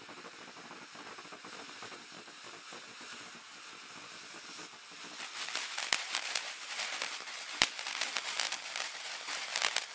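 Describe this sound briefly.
Black Cat 1.21 Gigawatts 200 g fireworks fountain burning, first as a steady hiss.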